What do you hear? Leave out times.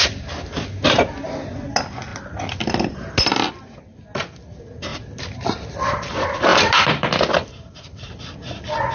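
Spanner and wrench clinking and scraping on a motorcycle's rear axle and chain adjuster bolts: a string of sharp metallic clicks and clanks at uneven intervals.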